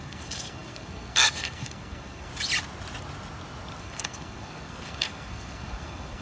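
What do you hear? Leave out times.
Green iguana's skin being worked loose and peeled from the flesh by hand.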